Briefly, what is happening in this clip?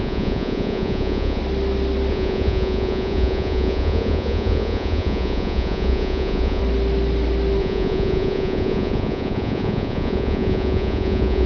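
Onboard sound of the CN-Cobra RS4 race car at racing speed: the engine runs hard under load, mixed with heavy wind rush over the open cockpit.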